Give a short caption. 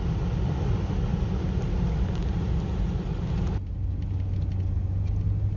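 Steady in-cabin road and engine rumble of a vehicle driving, first on pavement.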